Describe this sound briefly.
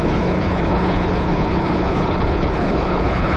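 Yamaha Ténéré 700's parallel-twin engine running at a steady cruise over a constant rush of wind and road noise.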